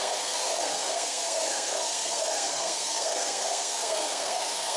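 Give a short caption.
Airless spray gun spraying ready-mix filler onto a wall: a steady, loud hiss with a fast flutter underneath.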